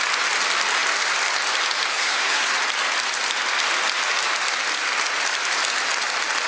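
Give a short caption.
Audience applauding, a steady, dense clapping that holds at one level.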